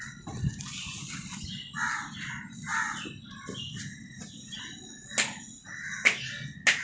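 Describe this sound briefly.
Birds calling throughout, many short chirps and calls overlapping.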